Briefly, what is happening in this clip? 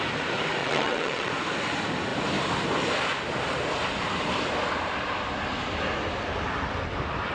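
Boeing 777's jet engines running at taxi thrust as the airliner rolls along the taxiway: a loud, steady noise that swells and eases.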